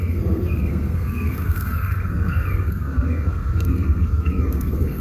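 A bird calling over and over: short falling notes, about two a second, over a faint low rumble.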